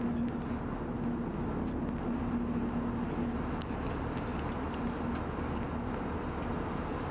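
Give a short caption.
Steady cabin noise inside an Airbus A320neo airliner.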